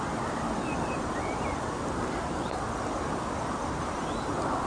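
Steady low background rumble with a few faint, short bird chirps and one small click a little past halfway.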